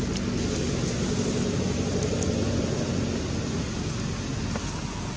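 Steady low rumble of wind on the microphone, with faint scattered ticks.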